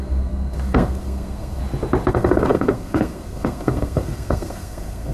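A door being handled: one sharp knock, then a quick run of clicking rattles like a latch being worked, and a few more single knocks. A low drone fades away before the first knock.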